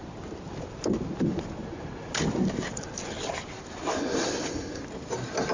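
A few scattered clicks and knocks of hand tools worked against the bell's wooden yoke, the sharpest about two and a half seconds in.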